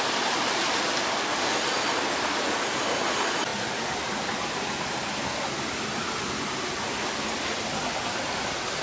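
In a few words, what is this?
waterfall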